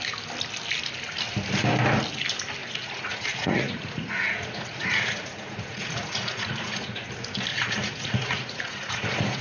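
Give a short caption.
Tap water running steadily onto sliced taro root in a plastic colander in a steel sink, as hands rub and turn the pieces to wash them, with several short knocks and clatters along the way.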